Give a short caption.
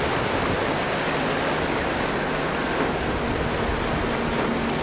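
Several outboard motors on a center-console boat running at speed, with the rush of its wake.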